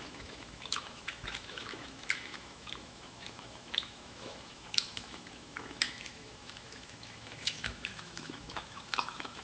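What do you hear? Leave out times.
Close-miked eating: two people biting and chewing crispy fried chicken wings, with irregular sharp crunches and chewing sounds.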